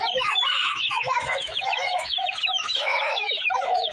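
Several chickens clucking and calling over one another in a dense, continuous chatter.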